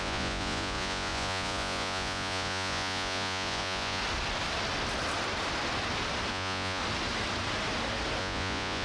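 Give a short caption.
Steady rushing street noise of traffic on a wet road, with no sirens sounding.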